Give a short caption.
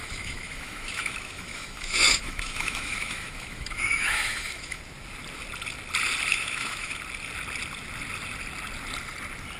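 Sea kayak moving through choppy water.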